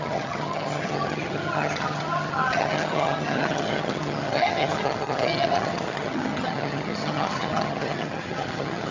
Soundscapes > Urban
Rostrenen bells market day
ambience, bells, Britany, church, field-recording, France, Market, Rostrenen, village